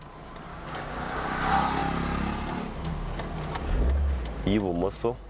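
A small car going by, its engine and tyre noise swelling and then fading over a few seconds, with a deeper rumble about three and a half seconds in.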